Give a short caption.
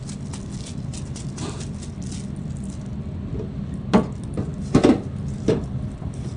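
Kitchen handling sounds while pork cutlets are breaded: a scoop and gloved hands working through flour and breadcrumbs in stainless steel trays, with scattered clinks and knocks of utensils on metal over a steady low hum.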